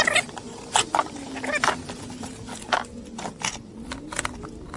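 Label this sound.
drill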